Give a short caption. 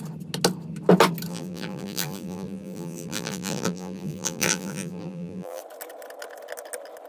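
Scattered clicks, clinks and short scrapes of hand tools and metal parts being handled.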